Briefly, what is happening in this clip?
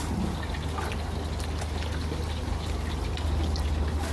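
Street food stall ambience: a steady low hum under a noisy background, with scattered small clicks and clinks.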